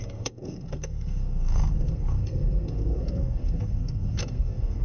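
A moving car heard from inside its cabin: steady low road and engine rumble that grows louder about one and a half seconds in, with a couple of light clicks.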